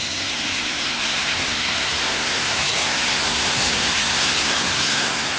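Car tyres driving through a flooded street, throwing up a hissing spray of water that swells as the car comes close and eases off near the end.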